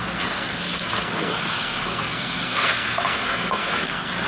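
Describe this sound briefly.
Raw chicken pieces sizzling in hot oil and onion-tomato masala in a steel pressure cooker as a spatula stirs them, with scattered clicks and scrapes of the spatula against the pot.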